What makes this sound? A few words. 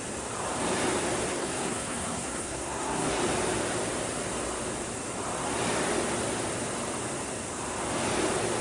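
rowing machine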